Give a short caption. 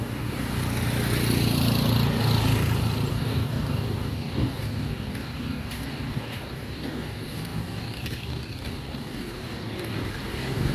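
Street traffic: several motor vehicles pass one after another, each engine sound swelling and fading as it goes by.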